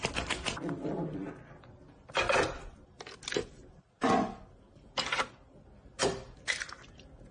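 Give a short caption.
Sharp cracks and knocks from preparing a crab on a cutting board.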